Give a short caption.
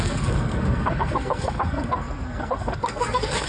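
Chickens clucking: short, repeated pitched calls in quick runs, scattered throughout.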